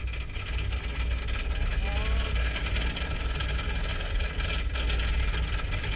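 Steel roller coaster train running on its track, most likely climbing the lift hill: a steady low rumble with a faint mechanical clatter.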